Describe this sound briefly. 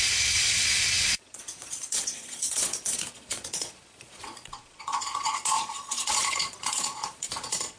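K'nex ball machine running: plastic parts and balls clicking and clattering along the tracks in irregular bursts with quieter gaps between.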